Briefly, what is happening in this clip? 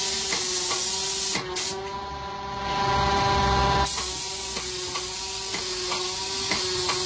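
VEZOS Runner Pro hydraulic airless sprayer in use: a loud, steady hiss from the spray gun tip, over the machine's steady hum and a fast mechanical rhythm. The hiss cuts out briefly a few times when the gun stops spraying.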